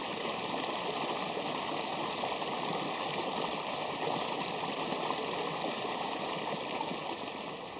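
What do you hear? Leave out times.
Shallow mountain stream rushing over boulders: a steady, even rush of water.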